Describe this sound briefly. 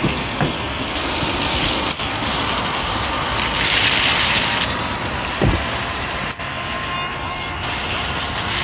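Brushless electric motor of a radio-controlled plane whining faintly and drifting in pitch as the plane flies overhead, under heavy wind buffeting on the microphone.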